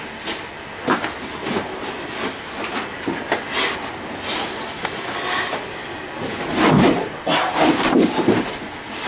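Scuffling and thuds of two men grappling in a knife-disarm drill: shuffling feet and bodies knocking together on a carpeted floor, with two louder thumps about a second apart past the middle.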